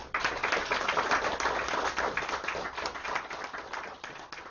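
Audience applauding: dense clapping that swells a moment in, then gradually thins out toward the end.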